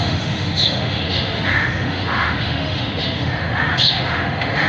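Crows cawing: short calls scattered through, over a steady low background noise, with the sharpest and loudest call about four seconds in.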